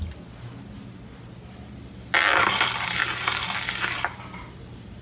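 A sudden wet, rasping squelch from hands and a sponge working the wet clay walls of a teapot being thrown on a potter's wheel. It starts loud about two seconds in, fades over about two seconds, and ends with a small click.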